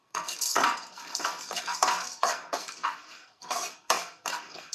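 Long perforated steel ladle scraping and stirring roasted gram in oil around a hammered metal kadai: a quick series of metal-on-metal scrapes, about two a second, with a brief pause past the middle.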